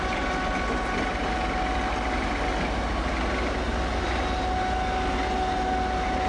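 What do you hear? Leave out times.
Claas Jaguar 990 forage harvester running steadily, a low drone carrying several high whining tones that hold level throughout.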